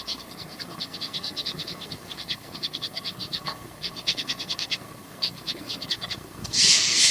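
Felt-tip marker scratching on paper in quick, short strokes, about eight a second in short runs, as an area of the drawing is coloured in. Near the end there is one louder, longer scrape.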